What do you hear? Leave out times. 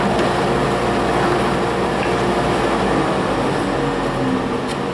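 DeWalt miter saw motor spinning up to a high whine and cutting through wooden picture-frame moulding, its pitch sagging slowly under load.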